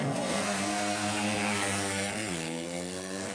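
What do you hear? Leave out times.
Several tuned 200cc drag-bike engines revving hard, throttles blipped up and down over each other.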